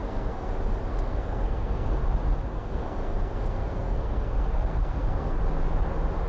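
Audi S7 Sportback's twin-turbo 4.0-litre V8 running steadily as the car is driven, a deep engine drone that holds an even level with no revving up or down.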